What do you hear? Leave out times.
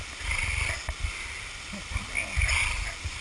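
Water running and splashing over the rock face of a waterfall, close to a body-worn camera, with low rumbling and a few sharp knocks of gear against rock.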